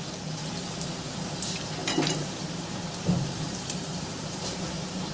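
Steamed veg momos deep-frying in hot refined oil in a steel pan, a steady sizzle. A couple of light knocks come about two and three seconds in, from the perforated steel skimmer turning the momos against the pan.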